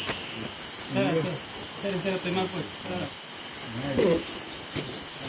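Steady high-pitched drone of tropical forest insects, crickets or similar, with faint voices talking in the background, one briefly louder about three quarters of the way through, and a sharp click near the end.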